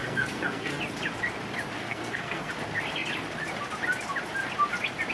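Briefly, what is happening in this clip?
Yellow-vented bulbul singing bursts of rapid chattering notes again and again, over the steady hiss of heavy rain.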